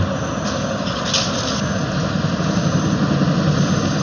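A steady low mechanical hum, with two brief hissing rustles about a second in.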